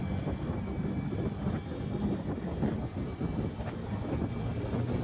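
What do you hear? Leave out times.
Heavy wind rush and buffeting on the microphone, mixed with engine and tyre noise from a motorcycle riding at speed.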